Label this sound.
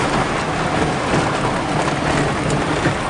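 car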